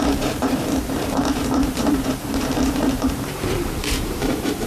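Montana acrylic paint marker's fine tip drawing on a hard sketchbook cover: a run of short, separate scratchy strokes and dabs as small doodles are drawn.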